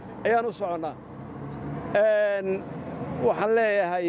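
A man speaking in short phrases with brief pauses between them, over a steady low background noise.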